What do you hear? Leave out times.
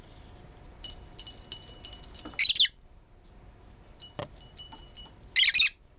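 Lutino peach-faced lovebird hen giving harsh, quack-like calls.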